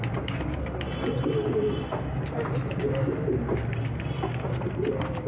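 Pigeons cooing faintly with a wavering, repeated coo over a steady low hum.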